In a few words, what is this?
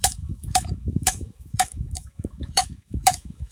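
hammer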